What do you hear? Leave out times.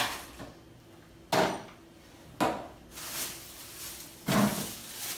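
Small objects being handled and set down on a wooden tabletop: several sharp knocks, with softer rustling and shuffling between them.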